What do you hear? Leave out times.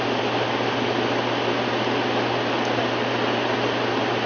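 Steady background hiss with a low hum running under it, unchanging throughout, with no distinct events.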